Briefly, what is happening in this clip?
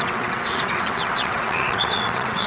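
Outdoor ambience. A flying insect buzzes in a steady low hum.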